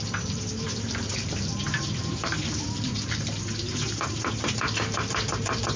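Meat cleaver chopping shallots on a round wooden chopping board. There is a single knock about two seconds in, then a quick run of about ten chops, roughly five a second, a little past halfway.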